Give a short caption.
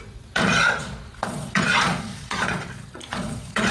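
Spatula scraping and knocking on a black iron tawa in a run of short, uneven strokes, lifting a pancake off the griddle.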